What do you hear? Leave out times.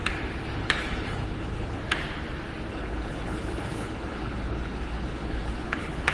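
Steady low background hum and hiss, broken by a few sharp clicks.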